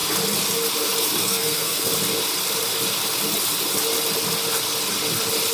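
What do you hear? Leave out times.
Water spraying steadily from a handheld hose onto a wet dog's coat and splashing into a stainless steel sink, with a steady low hum underneath and a few small knocks.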